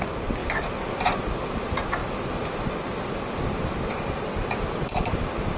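A few light, scattered clicks and ticks from hands working on wiring and plastic connectors in a fire alarm panel, the sharpest near the end, over a steady low background rumble.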